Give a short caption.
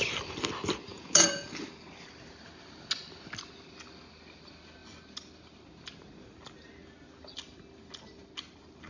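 Metal spoon clinking against a soup bowl while eating: a handful of sharp clinks.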